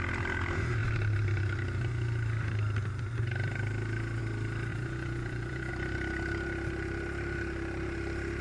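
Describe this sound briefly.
ATV engine running steadily while riding over snow.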